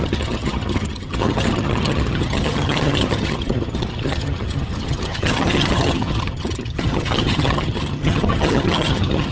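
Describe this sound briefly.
Mountain bike riding fast down a rocky dirt trail: tyres crunching over dirt and loose stones, with a constant stream of clicks and knocks as the bike rattles over the bumps.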